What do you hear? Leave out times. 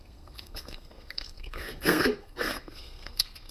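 Close-miked eating.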